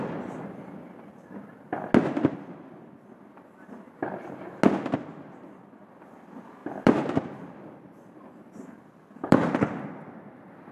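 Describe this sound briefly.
Aerial firework shells bursting in the sky one after another.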